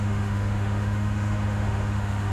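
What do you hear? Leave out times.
BMW 330Ci's inline-six engine pulling under load on a track.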